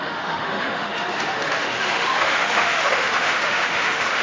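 Live audience applauding: dense, steady clapping that builds gently in the first second or two and then holds.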